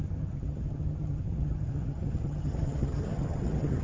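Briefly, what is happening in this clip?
Wind buffeting the microphone in a steady low rumble, with ocean surf breaking behind it.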